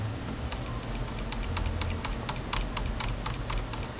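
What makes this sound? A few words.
computer keyboard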